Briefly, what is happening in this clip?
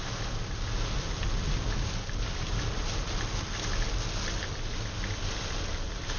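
Heavy rain drumming on a car's roof and windshield, heard from inside the cabin, over the steady low rumble of the car driving. The sound stays dense and even throughout.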